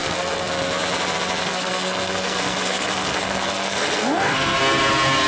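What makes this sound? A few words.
motorcycle engine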